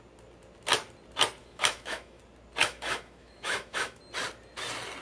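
Ryobi cordless drill-driver with a small Phillips bit working tiny screws out of a plastic gearbox housing in short spurts: about eight brief, sharp bursts, then a longer one near the end. The bit is slipping in the small screw heads, which are close to stripping.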